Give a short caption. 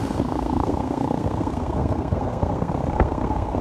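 Motorcycle engine running steadily as it rides along a street.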